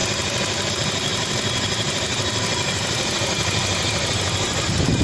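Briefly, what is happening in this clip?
Toyota Kijang Kapsul's four-cylinder petrol engine idling steadily, heard close up in the open engine bay.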